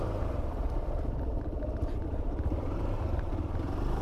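Motorcycle engine running steadily under load, a dense low rumble.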